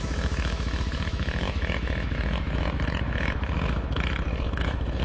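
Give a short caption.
ATV engine running steadily under way, with a fast low pulse and a clatter of rattles over the rough sand trail.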